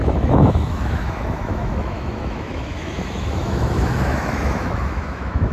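Outdoor traffic noise with wind rumbling on the microphone, and a broad hiss that swells and fades about three and a half to four and a half seconds in.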